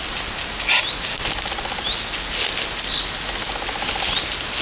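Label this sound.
swinging cloth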